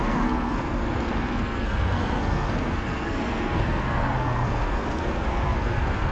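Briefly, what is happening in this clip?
Wind rushing over a handlebar-mounted action camera's microphone on a moving bicycle, a steady rumble.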